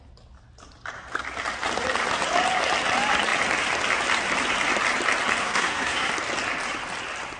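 Concert audience applauding: the clapping swells about half a second in, holds, and dies away near the end.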